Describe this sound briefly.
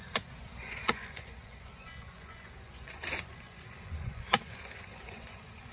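Heavy cleaver chopping through a giant trevally's head and bone on a wooden log chopping block: single sharp chops at uneven intervals, over a steady low background rumble.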